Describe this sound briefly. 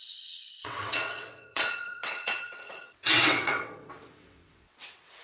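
Metal tube and band saw parts being handled: an irregular series of knocks and clanks with metallic ringing.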